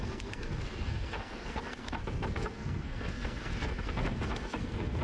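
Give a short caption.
Mountain bike riding fast down a dirt singletrack: wind rush on the microphone with the bike clattering and rattling over the rough trail.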